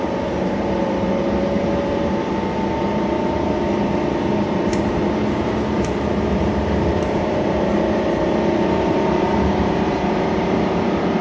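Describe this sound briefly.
Ford Triton two-valve V10 of a heavy 22,000 lb motorhome, heard from inside the cab, pulling under load as it accelerates slowly up a freeway on-ramp.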